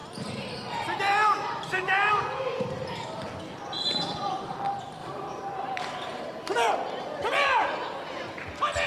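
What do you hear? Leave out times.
Gym crowd talking and calling out during basketball play, with a basketball bouncing on the hardwood floor and some sharp knocks.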